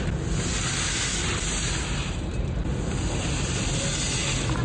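Granulated sugar pouring from a stainless steel scoop into a plastic tub: a steady hiss of grains streaming and landing.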